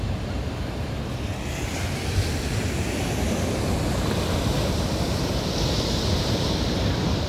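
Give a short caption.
Atlantic surf breaking and washing over a rocky shore, a steady rushing noise with wind rumbling on the microphone.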